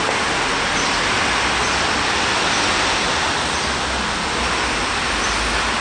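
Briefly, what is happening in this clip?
Steady background traffic noise from surrounding streets, with faint small crunches of a cat chewing dry kibble.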